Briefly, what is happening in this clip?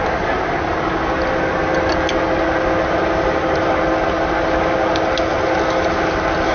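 A tractor engine running steadily, a continuous mechanical rumble.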